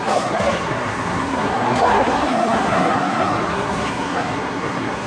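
A vehicle passing on the road: a broad rushing noise that swells to its loudest about two seconds in and then fades, with faint voices nearby.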